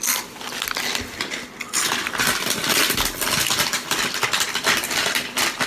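An open plastic snack bag of cheese puffs crinkling as it is handled and set down, mixed with the crunching of cheese puffs being chewed; an irregular crackle that grows denser about one and a half seconds in.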